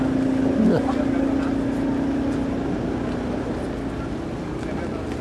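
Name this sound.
drone and rain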